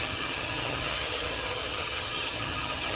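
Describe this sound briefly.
Cabinet table saw running, its blade ripping a long wooden panel fed along the rip fence.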